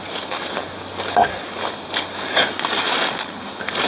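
Footsteps pushing through low forest undergrowth and leaf litter, with irregular rustling and crackling of plants underfoot. One sharper crack comes about one and a half seconds in.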